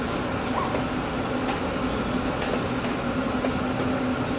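Steady low mechanical hum with a haze of room noise, broken by a few faint clicks.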